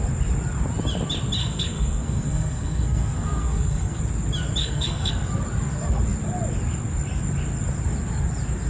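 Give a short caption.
Outdoor evening ambience: a steady low hum of a distant town under a steady high insect whine.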